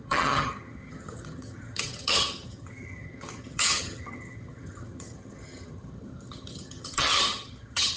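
Crab shell and body being cracked and torn apart by hand: a string of sharp cracks and snaps, a few seconds apart, with a quick run of them near the end.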